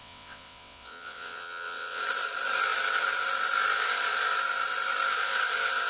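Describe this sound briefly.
Bench grinder running with a steady hum.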